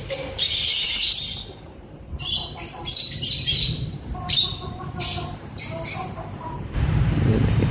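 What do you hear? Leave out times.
Small caged parrots chirping.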